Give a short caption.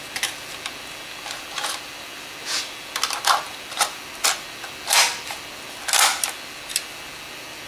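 Plastic clicks and snaps from the cassette compartment lid and latch of a Sony Digital8 DCR-TRV320 camcorder handled by hand. Scattered small clicks, with a few sharper snaps.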